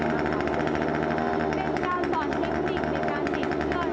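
Kanto KT-CS1700 chainsaw's small two-stroke engine running steadily after being started, at a constant speed with no revving.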